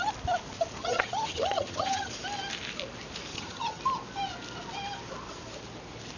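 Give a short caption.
Bernese Mountain Dog puppies whimpering.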